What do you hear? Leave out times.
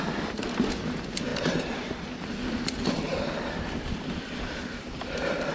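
Mountain bike rolling along a dirt trail: steady tyre and riding noise.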